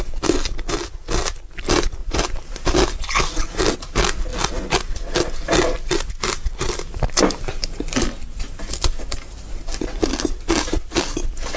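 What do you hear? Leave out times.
Hard ice cubes coated in matcha powder being bitten and chewed right at the mic.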